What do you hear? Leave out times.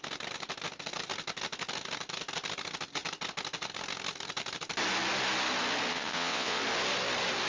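Drag-racing engines at close range: a race car's engine crackles at idle in the pits.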